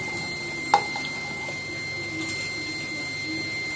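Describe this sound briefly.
Steel kitchenware clinking.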